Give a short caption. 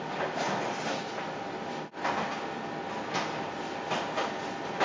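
A kitchen knife knocking and scraping on a plastic cutting board, with light taps of food and utensils on a plate, as squid is sliced for sashimi. Scattered sharp knocks over a steady hum.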